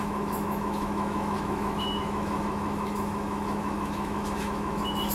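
Steady drone of a transit bus heard from inside the cabin: the engine and ventilation run with a constant low hum. Two short high beeps sound about three seconds apart.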